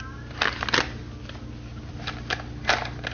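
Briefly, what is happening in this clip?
Electric hand mixer beating milk and chocolate pudding mix in a bowl, the beaters rattling.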